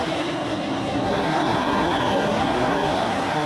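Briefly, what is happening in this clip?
Motors running steadily, several held tones with a higher whine that wavers slowly up and down in pitch.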